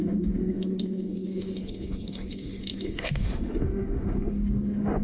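Underwater ambience heard through an action camera in its housing: a steady low rumble with a held, humming drone, and scattered faint clicks and crackles, a couple of them sharper about two and a half and four and a half seconds in.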